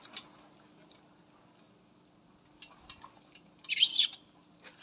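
Two short, high-pitched squeals from baby macaques at play, about three and a half seconds in and again near the end, the first wavering in pitch.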